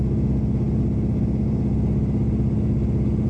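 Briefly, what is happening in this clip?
Antonov An-2's nine-cylinder radial engine running steadily in flight, heard from inside the cabin: an even, low drone that holds one pitch throughout.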